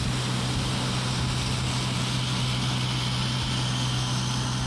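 Tractor towing a beach-cleaning rake across the sand, its diesel engine running with a steady low hum.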